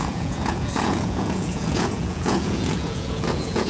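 Several Harley-Davidson bagger motorcycles rolling past at low speed, their V-twin engines running steadily in a loud, low-pitched mix.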